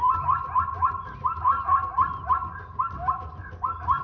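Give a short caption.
Zebra barking call.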